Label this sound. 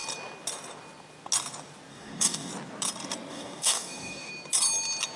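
thurible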